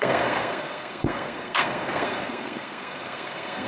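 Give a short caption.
About half a dozen sharp knocks and clicks from hands working at the lectern and its laptop, picked up close by the lectern microphone.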